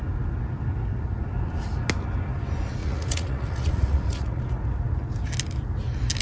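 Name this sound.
model parts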